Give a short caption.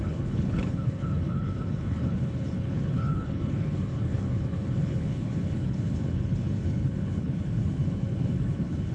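Boeing 737 Next Generation's CFM56-7B turbofan engines at high thrust during takeoff and initial climb, heard from inside the cabin over the wing. A steady, loud rumble carries a few faint, steady whining tones.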